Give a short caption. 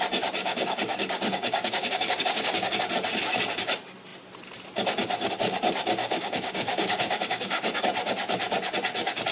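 Scraping and rubbing on a Ford Bronco's plastic instrument cluster as hands work at its circuit board.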